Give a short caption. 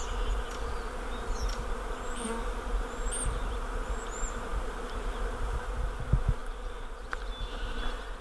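Honeybee swarm in flight: a dense, steady buzz of many bees over a low rumble.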